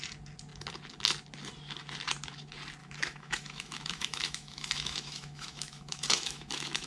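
Thin clear plastic bag of board game pieces crinkling and crackling in the hands as it is handled, in many irregular short crackles.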